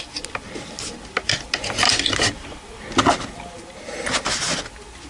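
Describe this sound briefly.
Irregular metallic clicks, clinks and light scrapes of steel shotgun parts being handled: the gas piston, gas piston housing and split washer of a Charles Daly N4S semi-auto being slid and seated on the magazine tube.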